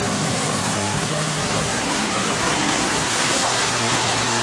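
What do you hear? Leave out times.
Vehicles driving through floodwater on a road: a steady rush of churning, splashing water with the low hum of engines underneath.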